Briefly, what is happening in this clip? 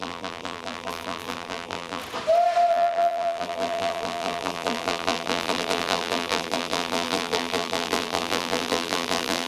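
A steam locomotive working a train past at close range, its exhaust chuffing in a steady rhythm.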